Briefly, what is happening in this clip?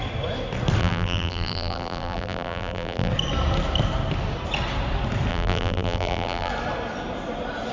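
A football being kicked and bouncing on a wooden sports-hall floor, repeated short thuds, during a children's indoor game, with voices of players and spectators carrying in the large hall.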